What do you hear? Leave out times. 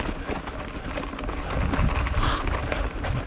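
Mountain bike riding down a rough, rocky trail: tyres crunching over rock and dirt and the bike rattling with many irregular knocks. Wind buffets the camera microphone with a heavy rumble.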